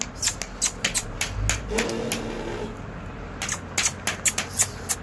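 Scattered sharp clicks and taps, several a second, from a pen of young goat kids moving on a hard concrete floor. A faint low tone comes in about two seconds in and fades within a second.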